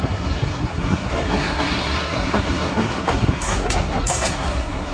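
Passenger train coaches running along the track, heard from an open window: a steady rumble with sharp wheel clicks over the rails. A brief steady tone sounds at about two seconds in.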